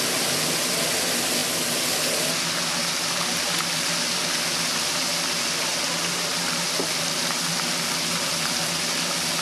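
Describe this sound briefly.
Steady mechanical hum with a constant hiss over it from the fish-grilling stall's equipment, with a few light clicks and knocks.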